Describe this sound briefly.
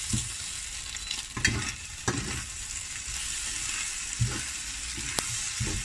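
Diced potatoes and egg sizzling as they fry in a nonstick pan, with a plastic spatula stirring and scraping through them in frequent short strokes and taps against the pan.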